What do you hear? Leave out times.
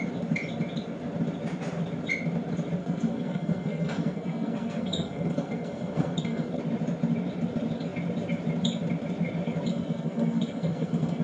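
Electric pottery wheel motor running with a steady low hum, with scattered short high squeaks over it.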